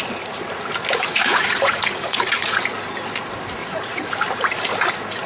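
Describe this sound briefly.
Lake water lapping and trickling in small irregular splashes.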